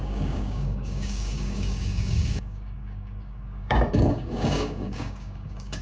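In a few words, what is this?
rain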